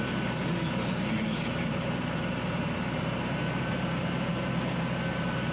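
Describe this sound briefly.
Inside a MAZ-105 city bus under way: steady engine and road noise.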